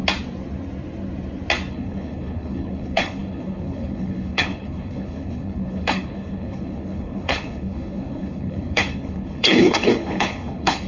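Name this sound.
metronome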